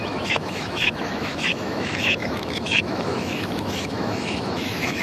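Short scraping and rustling strokes of long green leaves being worked by hand, about one every half second and sparser toward the end, over a steady outdoor hiss.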